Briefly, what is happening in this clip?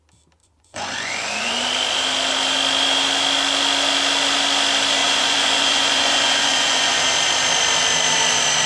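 Drill press boring through a steel plate with a freshly cone-ground twist drill bit.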